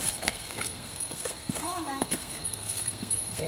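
Footsteps and rustling through leaf litter and brush, with two brief high-pitched vocal sounds, one about halfway through and one near the end.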